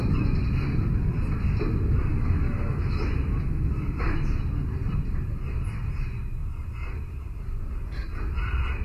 Leliūnų sen., Lithuania, metallic fence
contact microphones placed on metallic fence